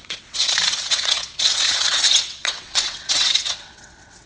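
Metal costume jewelry clinking and jangling together as a hand rummages through a pile of pieces, with sharp little clicks. It dies down near the end.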